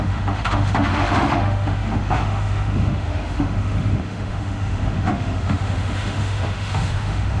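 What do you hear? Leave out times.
Diesel engines of a wheel loader and a dump truck running steadily under load as dirt and rock are pushed and tipped.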